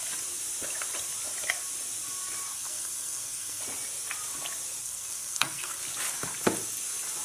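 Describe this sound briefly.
Hands rubbing spice paste into a whole chicken in a plastic basin.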